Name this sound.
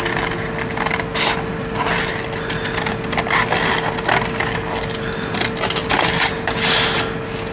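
handling noise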